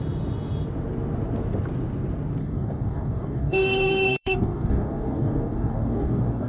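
Steady engine and road noise heard from inside a moving car, with one loud car horn blast lasting under a second about three seconds in.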